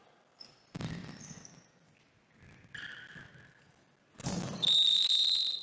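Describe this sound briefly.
Futsal play in a sports hall.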